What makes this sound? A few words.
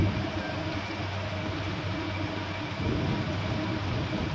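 engine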